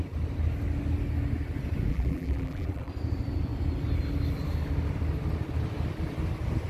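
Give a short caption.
Caterpillar crawler excavator's diesel engine running steadily, with no breaker strikes.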